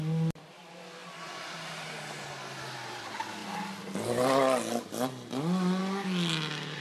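Classic Mini rally car's four-cylinder engine approaching and passing through a tight corner, revving up and down several times as the driver works the throttle, with a short tyre squeal near the end. A different engine note cuts off abruptly under half a second in.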